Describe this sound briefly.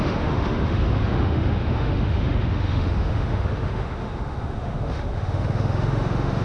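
Wind rushing over the microphone of a camera on a moving vehicle, with a low engine drone underneath that swells and eases as the vehicle travels along a road.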